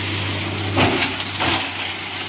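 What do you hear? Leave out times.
Three-phase electric coconut husk shredder (VM1000) running under load, with a steady motor hum beneath a constant grinding rush.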